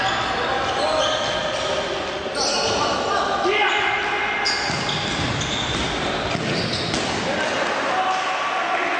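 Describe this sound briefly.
Futsal match play in an echoing sports hall: the ball is kicked and bounces on the wooden floor again and again, with players shouting.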